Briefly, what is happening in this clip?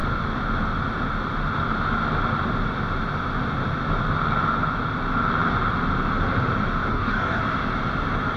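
Motorcycle riding at a steady cruising speed on an expressway: engine and road noise, with wind on the microphone, holding even throughout.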